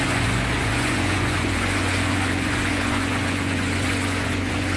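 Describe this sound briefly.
Motorboat engine running steadily, with water rushing past the hull.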